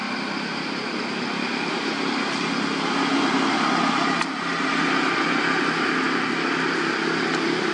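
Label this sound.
background noise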